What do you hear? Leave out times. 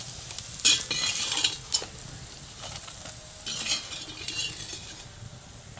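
Potatoes and sausage frying in a pan, sizzling steadily.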